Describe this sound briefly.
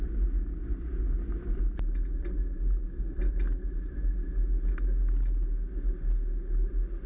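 A vehicle driving, heard through a camera mounted low on its front: a steady, heavy low rumble of engine and road noise.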